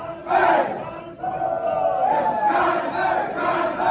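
A column of soldiers chanting a marching cadence in unison as they march, with short shouted lines and a drawn-out sung phrase about two seconds in.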